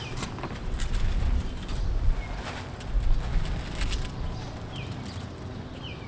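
Granular 10-10-10 fertilizer being scooped from a plastic bag and scattered by hand onto bed soil: a string of short rustles and patters, over a low steady rumble. Birds chirp briefly a few times.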